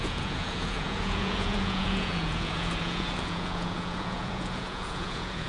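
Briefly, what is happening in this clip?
Light turbine helicopter running at close range while hovering: a steady loud rush of rotor and engine noise with a low hum and a thin high whine.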